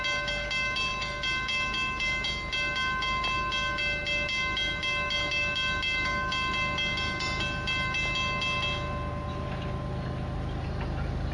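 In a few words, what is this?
crossing bell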